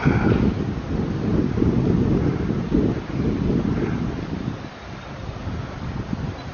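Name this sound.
wind noise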